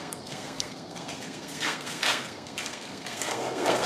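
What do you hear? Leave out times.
Rustling and handling noise from surgical materials being moved.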